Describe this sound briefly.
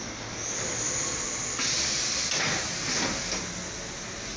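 Semi-automatic cellophane overwrapping machine running with a steady low hum.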